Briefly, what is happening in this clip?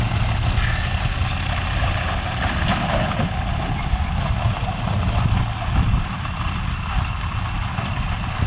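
A farm engine running steadily.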